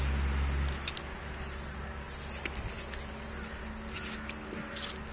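Outdoor ambience: a steady low hum that cuts off just over half a second in, then a single sharp click, then faint scattered ticks over a thin, high insect buzz.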